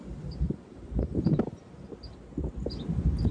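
Power convertible soft top closing overhead: a low rumble with scattered knocks and clunks.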